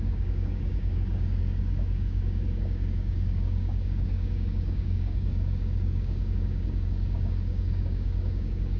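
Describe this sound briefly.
A motor cruiser's inboard engine running steadily under way: an even, low hum with no change in speed.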